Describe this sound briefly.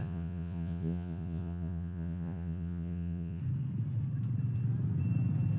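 Road traffic.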